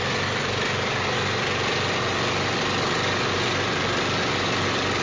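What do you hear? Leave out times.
Outrigger fishing boat's engine running steadily while the boat is underway, loud and close, with an even, rapid firing rhythm.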